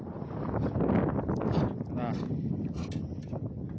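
Short exclamations from people's voices over wind buffeting the microphone, with a few sharp clicks a little after three seconds in.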